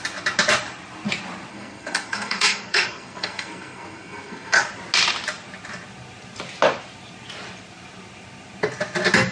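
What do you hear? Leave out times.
Hand pop-rivet gun clicking and snapping as its handles are squeezed repeatedly, setting 4 mm pop rivets into steel trunking. The clicks come irregularly.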